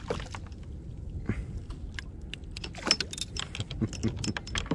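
Fishing tackle being handled on a kayak: irregular metallic clicks and rattles, sparse at first and coming thick and fast in the second half.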